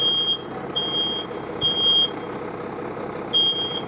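Smoke alarm sounding its temporal-three evacuation pattern: three short, high, piercing beeps, a pause of about a second, then the next set beginning near the end. It is set off by the smoke of a burning room. A steady noisy background runs underneath.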